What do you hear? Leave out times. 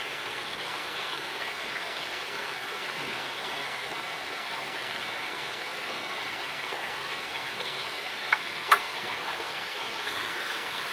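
A machine running steadily with a constant whir.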